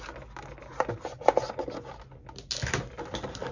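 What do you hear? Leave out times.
Hard plastic parts of a Dyson Pure Cool Me BP01 fan being handled and pulled apart during disassembly: irregular clicks, knocks and scraping of the plastic housing and base.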